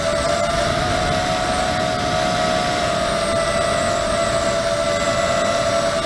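Brushless motors and propellers of a 250-size FPV racing quadcopter whining steadily in flight, heard from the onboard camera over a rush of wind. The whine shifts slightly in pitch with throttle, rising briefly about half a second in and again near the end.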